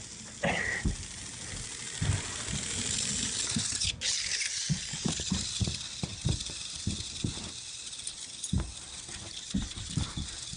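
Bernese mountain dog pawing and nosing at a small robot bug toy on carpet: a run of soft, irregular thumps and taps, with a brief rising squeak about a second in.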